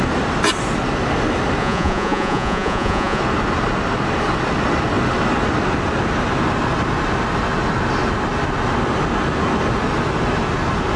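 Steady road and wind noise of a minivan driving at around 80 mph, with a brief click about half a second in.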